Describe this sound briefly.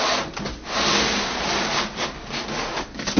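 Cardboard shipping box and foam packing blocks being handled as a 3D printer is unpacked: irregular rustling and scraping of cardboard and foam, with a few sharp knocks.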